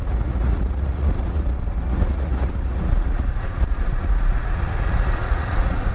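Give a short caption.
BMW F750GS parallel-twin motorcycle being ridden: engine and heavy wind rush at road speed.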